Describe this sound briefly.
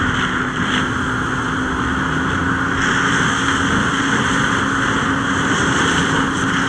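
A burning car being hosed down: a steady rushing spray, over a constant engine drone.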